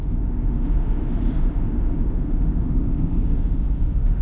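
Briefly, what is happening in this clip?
Inside the cabin of a 2010 Chevrolet Captiva 2.0 VCDi turbodiesel on the move: a steady low engine drone mixed with tyre and road rumble.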